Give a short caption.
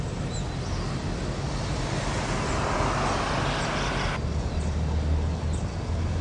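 Outdoor ambience: a steady low rumble with small birds chirping now and then.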